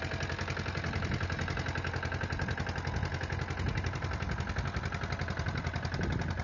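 Walk-behind two-wheel tractor (power tiller) engine running as the tractor drives, a rapid, even chugging of about ten beats a second.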